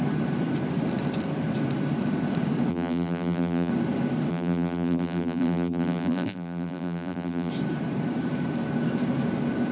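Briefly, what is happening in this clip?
Steady cabin drone of a Boeing 737-800 in flight: its CFM56 turbofan engines and the airflow over the fuselage.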